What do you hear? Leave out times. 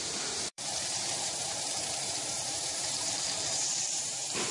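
Burger patties sizzling in hot oil in a cast-iron skillet.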